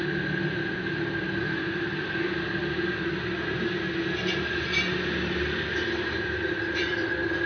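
New Holland tractor's diesel engine running steadily at idle: an even low rumble with a constant whine over it and a few faint clicks.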